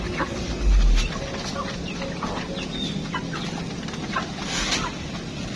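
A mixed flock of broiler and Kabir chickens clucking in short, scattered calls while they peck at feed, with one sharp tap about five seconds in.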